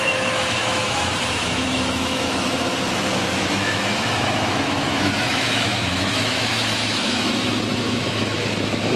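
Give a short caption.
Classic and muscle car engines running as the cars drive slowly past, the engine note rising and falling.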